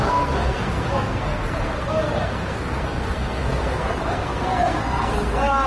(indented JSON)
{
  "date": "2006-01-03 21:45:00",
  "description": "Captured from a 5th floor balcony facing the street; Av. Julius Nyerere, Maputo, Mozambique; equipment used: Sony MZ-R70 and ECM-MS907.",
  "latitude": "-25.97",
  "longitude": "32.59",
  "altitude": "67",
  "timezone": "Africa/Maputo"
}